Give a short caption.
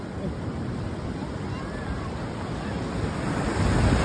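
Ocean surf washing and churning in shallow water.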